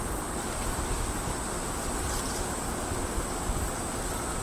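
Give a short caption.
Steady high chirring of insects in the grass, with wind gusting on the microphone.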